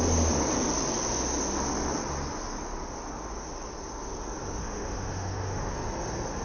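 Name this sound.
outdoor noise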